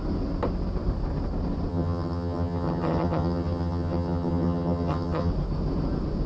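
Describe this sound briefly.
Narrowboat engine running steadily at low speed, a constant low hum, with scattered light clicks, some single and some in quick little clusters.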